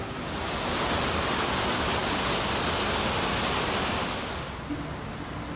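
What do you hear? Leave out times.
Waterfall rushing.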